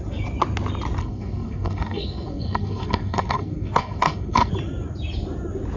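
Hard plastic toy car body and chassis clicking and tapping as the freshly snapped-together car is handled: a few sharp clicks, loudest a quick run of three a little past the middle.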